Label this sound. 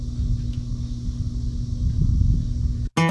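power saw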